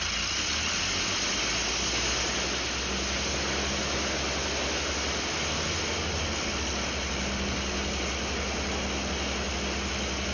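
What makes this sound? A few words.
aircraft engine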